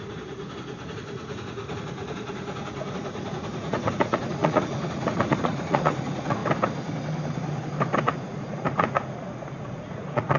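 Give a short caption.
Miniature steam train passing: the locomotive's running noise grows steadily as it approaches.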